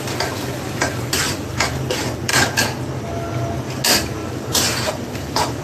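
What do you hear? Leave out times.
Metal spatula clinking and scraping against a wok as diced potatoes are stirred into a simmering masala: irregular clicks and knocks.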